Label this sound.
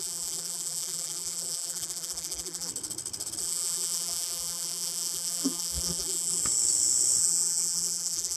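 rattlesnake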